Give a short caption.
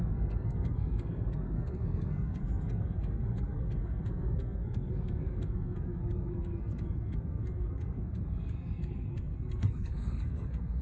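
Steady low road rumble inside a moving car's cabin, with faint quick ticks at an even pace over it.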